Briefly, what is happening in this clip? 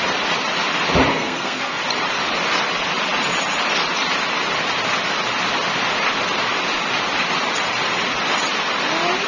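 Steady rain on a corrugated metal roof, an even hiss.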